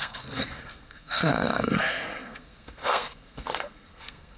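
Small clicks of beads being picked up and set down on a flocked bead design board, with one short wordless vocal sound from the beader about one and a half seconds in.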